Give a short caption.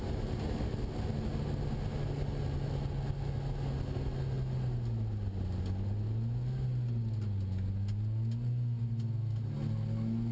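Opel Speedster's mid-mounted four-cylinder engine driven hard, heard from inside the cabin: the revs hold steady for stretches.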